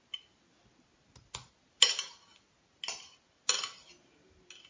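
A metal spoon clinking against a dish: a handful of sharp, ringing clinks, the loudest about two seconds in, with a few lighter taps around them.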